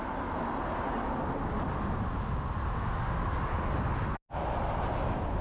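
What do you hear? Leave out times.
Steady road traffic noise mixed with wind rumbling on the microphone.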